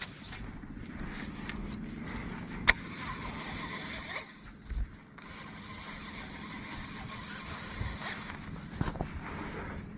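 Fishing reel being cranked to retrieve a topwater frog lure, a steady whirring in two stretches with a short break about four and a half seconds in, and a single sharp click about two and a half seconds in.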